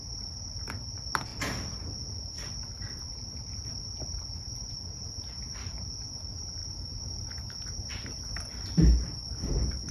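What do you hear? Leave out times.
A cat eating wet food from a ceramic bowl, with faint scattered licking and chewing clicks.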